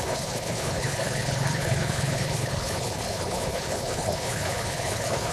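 Steady low hum of a running engine, swelling slightly about half a second in and easing off again.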